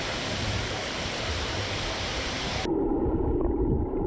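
Swimming-pool water splashing in a loud steady hiss for about three seconds, then the sound turns suddenly muffled as it is heard from underwater, with a low bubbling rumble.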